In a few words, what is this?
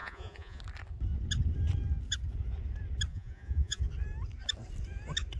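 prairie dog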